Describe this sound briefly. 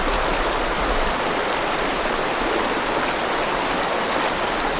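Small rocky creek running shallow over stones in a riffle.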